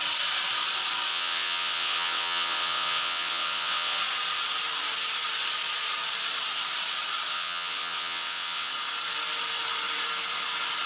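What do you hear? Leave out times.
Band sawmill blade cutting lengthwise through a thick timber beam on its carriage: a steady, high sawing hiss over the machine's running noise.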